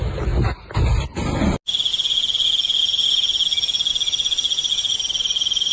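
Low rumble of handling and wind on a handheld phone microphone, cut off abruptly about one and a half seconds in. Then an animal chorus: a steady high-pitched trill, pulsing rapidly and evenly.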